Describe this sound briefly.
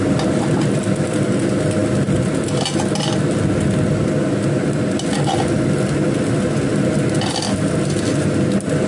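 Radish cakes sizzling steadily in a nonstick frying pan.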